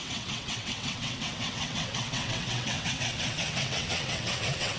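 Steam locomotive running, its exhaust chuffing in a quick, even rhythm over a hiss of steam and a low rumble.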